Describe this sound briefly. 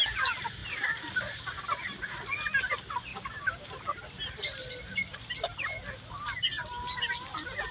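A flock of chickens clucking continuously, many short calls overlapping.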